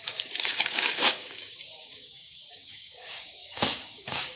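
A paper sachet of baking powder crinkling as it is tipped out over a bowl of semolina, then hands rubbing the crumbly semolina, oil and butter mixture, with a few scratchy rustles near the end.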